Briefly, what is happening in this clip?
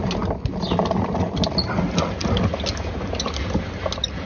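Hand-cranked boilie crusher being turned on a bait bucket, crunching and rattling as it breaks hard carp-bait boilies into fine crumbs.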